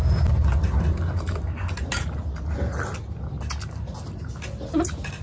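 Eating sounds: momos being chewed, with scattered small clicks and taps over a low steady rumble, and one short blip about five seconds in.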